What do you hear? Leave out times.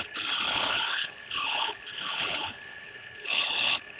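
A hand turning tool cutting a spinning wooden spindle on a belt-driven wood lathe as a bead and groove are shaped.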